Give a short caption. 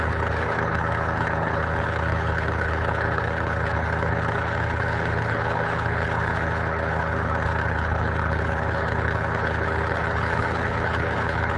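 Paramotor engine and propeller running steadily in flight, loud and close.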